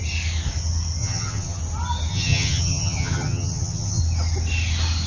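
Insects droning steadily at a high pitch, with short bird chirps here and there.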